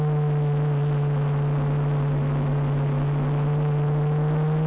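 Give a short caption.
Acura RSX Type-S's K20A2 four-cylinder engine heard loud from inside the cabin, pulling hard at high revs on track. Its note holds steady.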